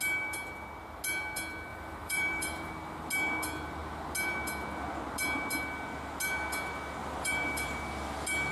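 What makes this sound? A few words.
crossing bell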